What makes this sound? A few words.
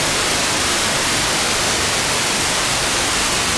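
radio static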